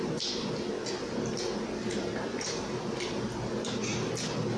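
Fingers mixing biryani rice on a glass plate: light clicks against the glass roughly twice a second, with one louder click shortly after the start.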